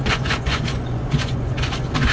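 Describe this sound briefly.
Plastic wrapping crinkling and rustling as food is unwrapped and handled on a cutting board.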